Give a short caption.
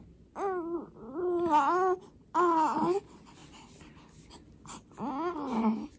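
A four-month-old baby girl babbling.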